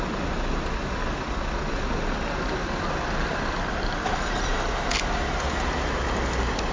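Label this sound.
traffic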